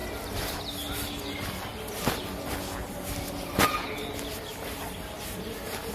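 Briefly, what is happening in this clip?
Footsteps of a person walking in sneakers on an asphalt path, with a few sharper knocks now and then and a steady low rumble on the phone's microphone.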